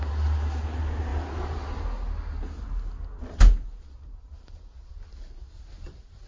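A low rumble, then a single loud bang about three and a half seconds in as the wooden front door is shut. After the bang the rumble is gone and only faint light taps remain.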